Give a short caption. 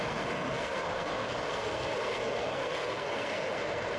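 Four-engined Airbus A340 airliner's CFM56 jet engines, loud as the plane rolls past along the runway just after landing.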